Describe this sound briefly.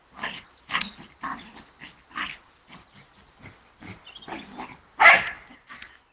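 Fox terrier giving a string of short barks and other vocal noises while playing with a ball.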